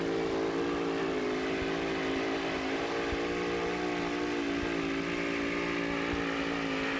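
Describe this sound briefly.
Engine of a two-wheel-drive super modified Dodge pulling truck running flat out under load as it pulls the sled down the track, holding steady revs.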